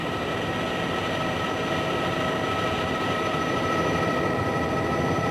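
Bell 206 JetRanger helicopter in cruise heard from inside the cabin: a steady drone of rotor, airflow and turbine with a few constant high whining tones from the turbine and gearbox.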